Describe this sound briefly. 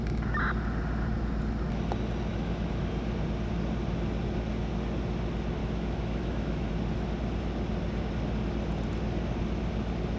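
Steady low drone of an idling fire engine's diesel engine.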